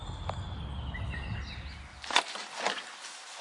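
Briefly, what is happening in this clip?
Outdoor ambience: a low rumble of wind on the microphone with faint bird calls.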